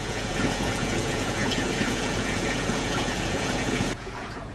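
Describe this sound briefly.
Panasonic top-loading washing machine running a wash.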